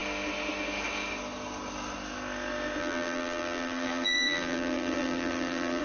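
Rancilio Silvia espresso machine's vibratory pump buzzing steadily as it pushes water through the coffee in the portafilter while a shot is pulled. A short beep sounds about three and a half seconds in.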